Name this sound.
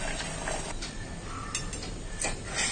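idli stand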